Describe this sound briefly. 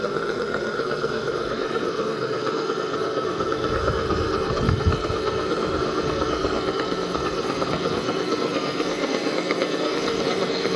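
Engine sound of a radio-controlled wheel loader, running steadily.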